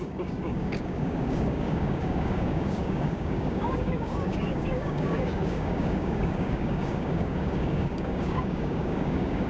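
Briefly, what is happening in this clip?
New York City subway car running, a loud steady rumble and rattle heard from inside the car.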